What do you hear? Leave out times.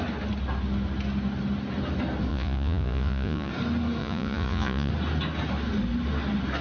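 Diesel engines of a Kobelco hydraulic excavator and a dump truck running steadily while the excavator loads, swings and digs, with a few sharp knocks of metal and earth.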